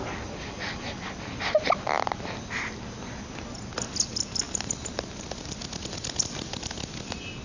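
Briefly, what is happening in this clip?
Vampire bat sounds.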